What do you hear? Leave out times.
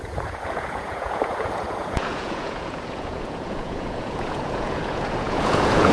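Ocean surf breaking and washing up the beach, with wind buffeting the microphone.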